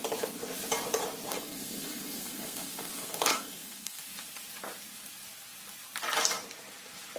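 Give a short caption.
Sliced green chilies sizzling in a wok while a metal spatula stirs them, scraping and clinking against the pan in bursts. Later the sizzle softens and there are a few separate knocks of the spatula on the wok.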